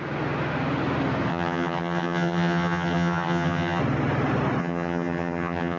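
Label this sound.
engine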